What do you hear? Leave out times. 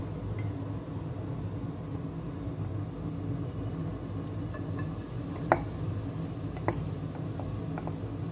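Wooden spatula clacking against a ceramic plate in quick, irregular strokes as shredded cabbage and corn are stirred together with egg.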